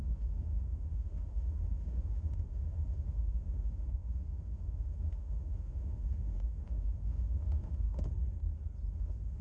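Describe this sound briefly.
Steady low rumble of road vibration and wind on a handlebar-mounted action camera as a road bike climbs slowly on tarmac, with a couple of faint ticks.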